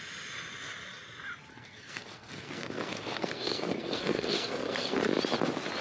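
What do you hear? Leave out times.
Breath blown into a nylon pump sack that inflates a sleeping pad.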